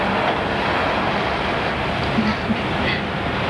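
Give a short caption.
Steady city street traffic noise.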